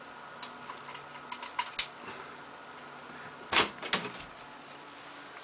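A PC case side panel being unfastened and taken off: a scatter of clicks and knocks, loudest a little past the middle. Under them is the steady hum of the case fans.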